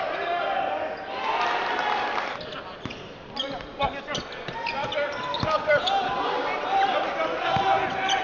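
A basketball being dribbled on a hardwood court, with many short sharp strikes, under the voices of a crowd that swell briefly about a second in.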